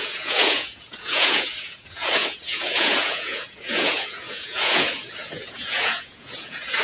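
Rakes scraping and sweeping through a thick layer of dry, crackly rubber-tree leaves, in a steady rhythm of about one stroke a second.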